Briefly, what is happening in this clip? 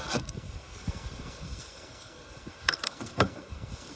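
Wind buffeting the phone's microphone in irregular gusts of low rumble, with scattered clicks and knocks from the phone being handled.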